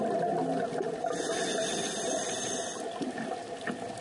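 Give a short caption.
Scuba diver breathing through a regulator underwater.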